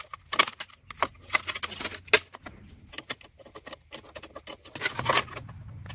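Scattered clicks and taps of a metal-cased motor run capacitor and its mounting strap being handled and pressed into place by gloved hands, with its wires shifting. A low steady hum comes in about five seconds in.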